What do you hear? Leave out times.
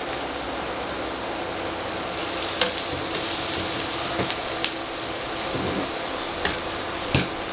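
Butter and onions sizzling steadily in a frying pan.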